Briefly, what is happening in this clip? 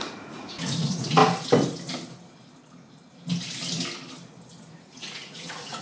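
Water running from a kitchen tap into a sink during washing-up, swelling and fading in several surges.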